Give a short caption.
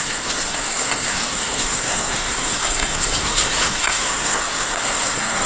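Bicycle tyres rolling along a dirt farm trail: a steady crunching haze with scattered small ticks and crackles, under a steady high-pitched tone.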